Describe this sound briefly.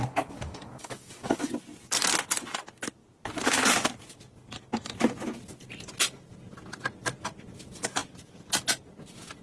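A trigger spray bottle squirts a few times.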